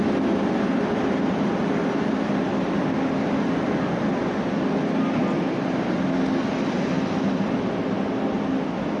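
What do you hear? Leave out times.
Taiwan Railways Chu-Kuang passenger cars of a diesel-hauled train rolling slowly past as it pulls out of the station.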